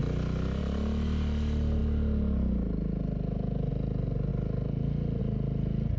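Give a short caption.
Motorcycle engine running under the rider as the bike is ridden over a rough dirt track, its revs rising and falling with the throttle.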